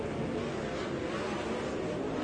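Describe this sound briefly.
A pack of 410 sprint cars racing, their 410-cubic-inch methanol-fuelled V8 engines rising and falling in pitch as they come on and off the throttle through the corners.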